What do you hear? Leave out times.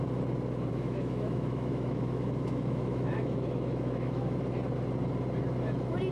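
Motorboat engine running steadily under way at cruising speed, a constant even hum.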